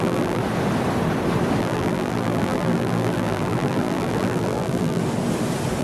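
Steady rushing noise aboard a moving canal tour boat: wind and water wash, even in level with no distinct beats or tones.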